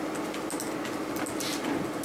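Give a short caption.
Typing on a computer keyboard: quick, irregular key clicks, over a faint steady hum.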